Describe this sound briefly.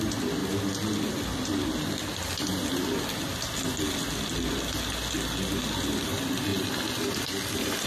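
Flour-dredged fish pieces frying in hot oil in a pan: a steady sizzle with scattered small crackles.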